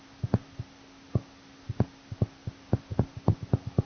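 Stylus tapping and clicking on a pen tablet while handwriting: about fifteen short, light, irregular clicks, coming faster in the last second or so, over a faint steady electrical hum.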